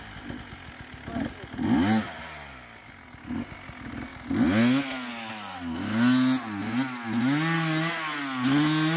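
Enduro dirt bike engines on a steep muddy climb: low, uneven running and short blips at first, then about halfway through one engine revs up and down over and over, roughly once a second, as it is worked for traction.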